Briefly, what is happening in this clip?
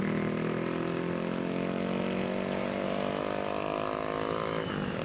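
Slow passing road traffic: car and minivan engines running close by, with motorcycles among them, a continuous mix of engine noise.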